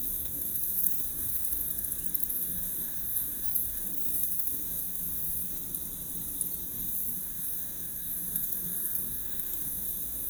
WLD 2012: Bat swarm under the Waugh bridge, Houston, Texas - WLD: 2012: Buffalo Bayou's Night Buddies
Midnight on the bayou after many consecutive days of rain, under the Waugh Dr. bridge, Houston, Texas. Mexican Freetail bats, roaches, insects, crickets, frogs, night herons, cars, traffic..
Church Audio CA-14 omnis + binaural headset > Tascam DR100 MK-2